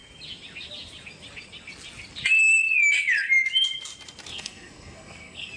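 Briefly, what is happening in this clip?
White-rumped shama singing: a varied run of short whistles, chirps and clicks.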